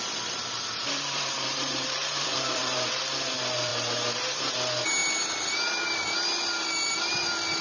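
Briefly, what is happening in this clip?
A few light clicks.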